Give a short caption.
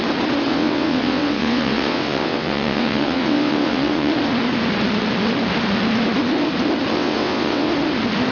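Loud, steady rush of wind on the microphone mixed with the drone of the ultralight tow plane's engine, which wavers up and down in pitch. It starts suddenly as the tandem hang glider's aerotow takeoff roll begins and carries on through the climb.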